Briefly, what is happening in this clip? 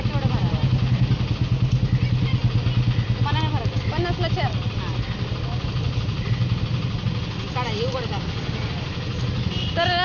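A steady low mechanical rumble, like an engine running, under a few brief snatches of women's voices.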